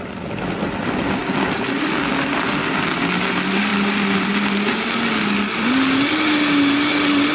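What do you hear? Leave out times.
Vitamix blender motor running, puréeing chunky grilled vegetables and cilantro into salsa.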